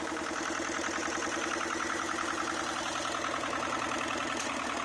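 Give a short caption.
1979 Lister ST2 two-cylinder air-cooled diesel engine running steadily on its own, freshly bled and brought back to life.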